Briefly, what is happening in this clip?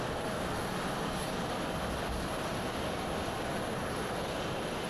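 Jet engines of an ANA Boeing 777-200ER climbing away after takeoff, a steady roar that slowly fades.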